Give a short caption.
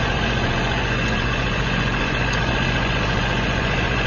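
Ford 1710 tractor's three-cylinder diesel engine idling steadily.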